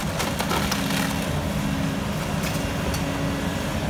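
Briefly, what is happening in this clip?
Diesel engine of a Volvo demolition excavator running steadily under load while it pulls down a brick building, with a few sharp knocks and cracks of brick and debris.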